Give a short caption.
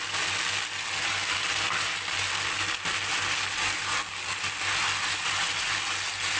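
Chicken breast pieces and button mushrooms frying in oil in a pan: a steady sizzle with constant small crackles.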